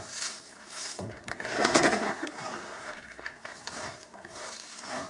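Shredded cabbage and grated carrot rustling and crunching as hands toss and squeeze them in a plastic bowl: the vegetables being mixed by hand before salting for sauerkraut. The scrunches come irregularly, with a louder one about one and a half seconds in.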